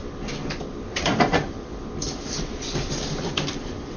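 Cardboard packing scraping and knocking as it is handled inside a tabletop popcorn machine's glass-walled cabinet, with a louder clatter about a second in.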